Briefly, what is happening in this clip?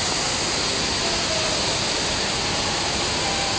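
Steady, even rush of the Rain Vortex, Jewel Changi's tall indoor waterfall, pouring down into its basin.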